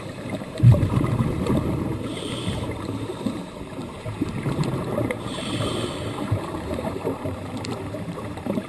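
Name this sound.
scuba bubbles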